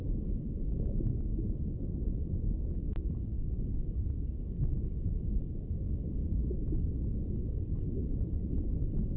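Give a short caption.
Road and engine noise inside a car at motorway speed: a steady low drone.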